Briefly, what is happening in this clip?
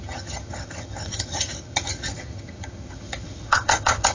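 A small metal tool scraping and crumbling pressed powder eyeshadow out of a plastic compact. Several quick bursts of sharp taps come through it, as the upturned compact is knocked to shake the loosened powder out.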